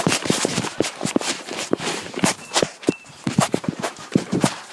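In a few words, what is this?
camera handling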